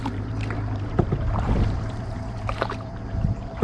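Canoe being paddled: paddle strokes and drips in the water, with scattered small knocks, the loudest about a second in. A faint steady low hum runs under most of it and fades out near the end.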